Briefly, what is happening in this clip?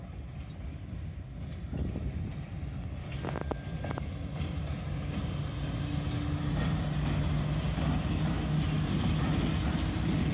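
VL10U electric locomotive approaching and passing with a freight train, growing steadily louder: a steady electric drone from its traction motors and cooling fans over the rumble of wheels on the rails.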